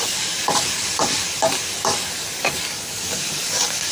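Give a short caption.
Metal spatula scraping and clanking against a metal wok while chicken and chives stir-fry, over a steady sizzle; each strike rings briefly.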